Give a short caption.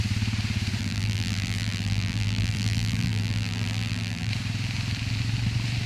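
ATV engine running steadily.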